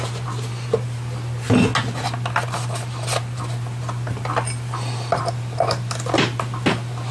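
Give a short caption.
Scattered clicks and knocks of a hand tool and the chainsaw's plastic housing being handled on a workbench.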